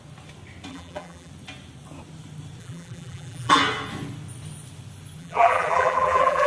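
Grated coconut sizzling faintly in hot coconut oil in an aluminium pan. About three and a half seconds in comes a sudden loud sound that fades over a second, and a loud, steady pitched sound fills the last second and a half.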